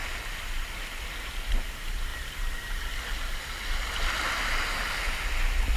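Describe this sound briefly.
Sea waves washing against a rocky shore over a low rumble.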